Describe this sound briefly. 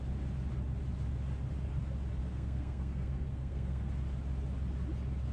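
Sailboat's engine running steadily as a low drone, with wind and water noise over it.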